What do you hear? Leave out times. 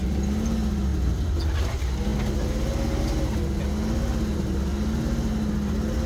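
GAZ-66 truck's V8 petrol engine running under load, heard from inside the cab as the truck drives over a rough gravel track.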